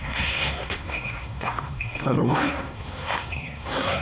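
Scuffing footsteps and handling noises on grass and dirt, with a brief voice-like call about two seconds in and faint short chirps recurring.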